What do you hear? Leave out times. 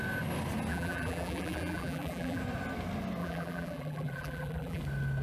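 Komatsu WA500-6 wheel loader's six-cylinder turbo diesel running.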